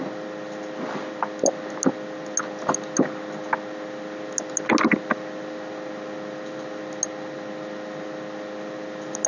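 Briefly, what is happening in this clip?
Scattered computer keyboard keystrokes and mouse clicks over a faint steady electrical hum.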